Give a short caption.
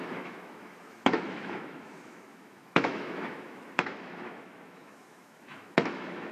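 Aerial firework shells bursting at a fireworks display.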